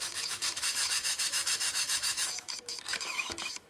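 A small plastic model box assembly is rubbed back and forth on fine sandpaper glued to a wooden block, truing its sloped top flat. The quick, even scraping strokes come about seven a second and stop a little over halfway through, followed by a few light clicks.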